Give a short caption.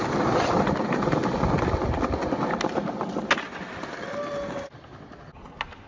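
Skateboard wheels rolling on concrete pavement, with several sharp clacks of the board popping and landing.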